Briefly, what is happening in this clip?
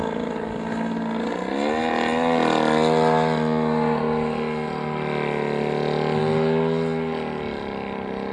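Engine and propeller of a radio-controlled Yak aerobatic model plane running in flight, its pitch rising and falling as the throttle changes and the plane passes.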